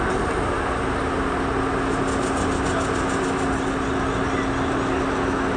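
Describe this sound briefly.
Panama Canal electric towing locomotive running: a steady mechanical hum with several held tones over a dense rumbling noise.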